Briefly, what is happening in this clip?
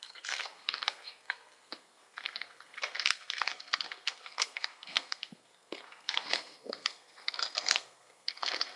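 Snack packages being handled and rummaged through on wire pantry shelves: an irregular run of short rustles and clicks.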